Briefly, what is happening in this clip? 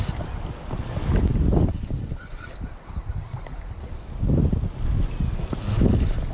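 Wind buffeting a small camera microphone.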